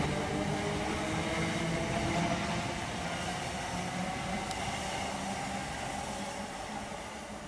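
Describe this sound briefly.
Southern Class 455 electric multiple unit pulling away, its traction motors giving a tone that slowly rises in pitch under the wheel and rail noise.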